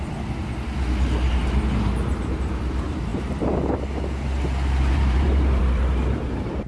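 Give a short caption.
Hino 500 dump trucks' diesel engines working hard on a dirt haul road, a deep rumble that swells as each truck draws close.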